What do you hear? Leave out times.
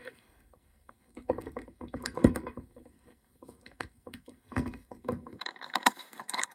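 Chunks of slimy blue gel being squeezed and pulled apart by gloved hands, with wet crackling and clicking in irregular bursts.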